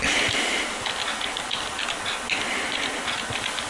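Computer keyboard being typed on: a quick run of light key clicks as one short word is typed.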